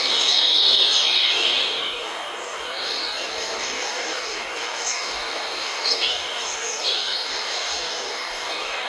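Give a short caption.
Forest birdsong: several small songbirds singing over an even background hiss.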